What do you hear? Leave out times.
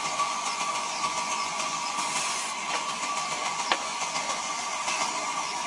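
Large vertical band saw running and cutting through a hardwood log into planks: a steady tone over a continuous hiss, with the hiss brightening at moments as the blade works through the wood.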